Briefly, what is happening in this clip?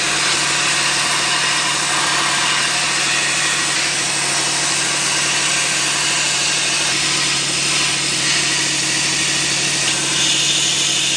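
Sandblasting nozzle in a blast cabinet hissing steadily as abrasive is blasted onto a rusty forged steel C-clamp to strip the rust, over a steady hum.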